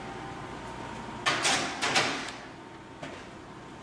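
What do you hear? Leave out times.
Oven loading: a baking tray scrapes as it slides onto the metal oven rack.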